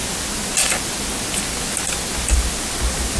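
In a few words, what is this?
computer keyboard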